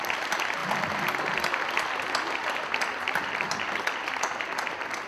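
Audience applauding, a dense spread of clapping that eases off near the end.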